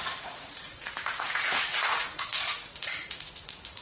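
Full aluminium beer can just punctured by a steel BB, hissing and crackling as carbonated beer sprays out and the can topples onto its side on a concrete block. There is a louder burst of noise about two seconds in, then the hiss and crackle fade to scattered faint clicks.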